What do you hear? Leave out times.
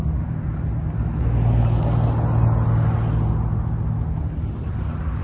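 A road vehicle passing by.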